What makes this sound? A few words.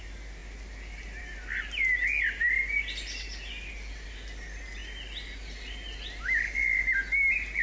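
songbird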